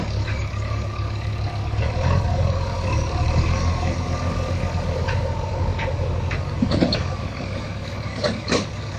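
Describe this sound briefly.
A low, steady motor-like hum that drops out briefly a couple of times, with scattered sharp clicks and knocks.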